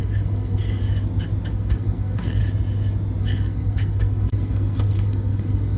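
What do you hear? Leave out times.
Scattered light clicks and taps of kitchen utensils and dishware being handled, over a steady low hum.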